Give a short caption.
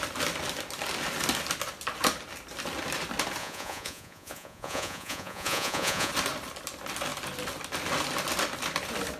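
Paper takeout bags rustling and crinkling as they are unpacked, with small clicks and taps of cardboard nugget boxes and plastic sauce cups set down on the table.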